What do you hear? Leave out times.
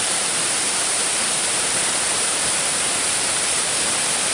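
Twin waterfall running steadily: a continuous hiss of falling and rushing water over rock.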